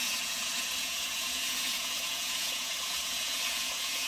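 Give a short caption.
Water from a garden hose nozzle running steadily into the plastic tank of a Jatco PJB-4c electric backpack sprayer. It is filling the tank with the rest of the water for a 4-gallon herbicide mix.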